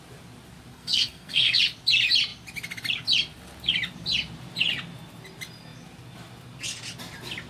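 Caged budgerigars calling: a rapid run of about a dozen short, harsh, high calls over a few seconds, then a few fainter calls near the end.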